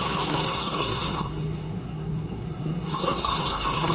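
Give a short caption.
Water being circulated by a small pump through plastic tubing into a beaker, splashing loudly with a steady low hum underneath.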